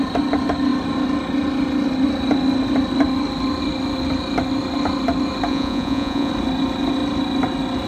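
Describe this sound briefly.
Häussler dough mixer running on speed 2, kneading dough in its stainless bowl: a steady motor hum with frequent small clicks and knocks.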